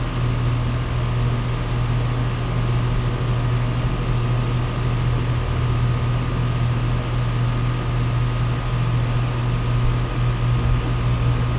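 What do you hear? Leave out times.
Lennox XC15 3.5-ton central air conditioner's outdoor unit running at full output: a steady low hum with fan rush over it. It runs quiet for a unit five years in service.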